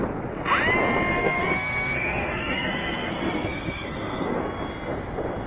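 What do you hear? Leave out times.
Electric motor and propeller of a Dynam F4U Corsair RC warbird opening up for takeoff.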